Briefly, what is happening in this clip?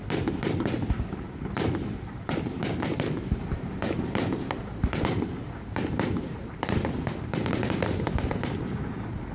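Aerial fireworks display: a rapid, unbroken barrage of shell bursts and crackling.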